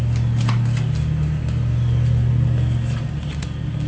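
A steady low mechanical hum, with a few faint soft clicks from tarot cards being handled.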